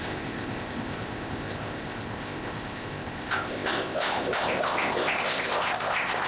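Audience clapping, rising suddenly about three seconds in and going on as a dense patter, over a steady background hum of a hall full of people.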